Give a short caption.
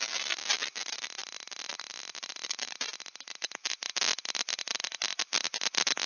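Compact trim router cutting a mortise in wood, a harsh crackling noise full of sharp spikes.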